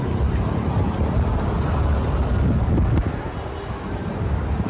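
Diesel locomotive approaching at the head of a passenger train: a loud, continuous low engine rumble.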